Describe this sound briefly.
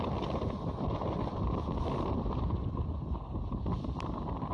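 Strong wind buffeting the microphone and rough seas rushing and breaking along the hull of a small sailboat beating through heavy weather, a steady low rush that swells louder a couple of times.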